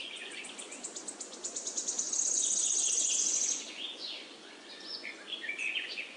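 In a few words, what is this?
bird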